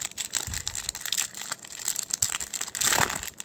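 Foil booster-pack wrapper crinkling and tearing as it is ripped open by hand, with a louder rip about two and a half seconds in.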